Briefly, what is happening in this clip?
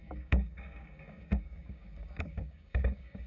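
Choppy river water slapping against the hull of a moored floating clubhouse.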